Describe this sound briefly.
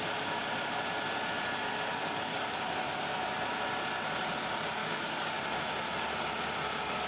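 Homemade sawmill driven by an old golf cart's engine, running steadily and loudly without letting up.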